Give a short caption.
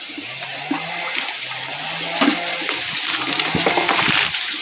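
Scattered rustles and crackles, as of footsteps and handling on dry leaves and litter.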